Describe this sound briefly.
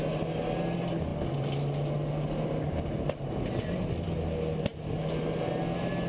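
Rally car engine running hard, heard inside the stripped, caged cabin, with tyre and road noise.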